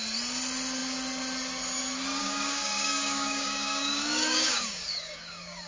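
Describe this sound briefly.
Ducted fans at the rotor tips of a model Focke-Wulf Triebflügel whining as the rotor runs, the pitch stepping up a few times as the throttle is raised.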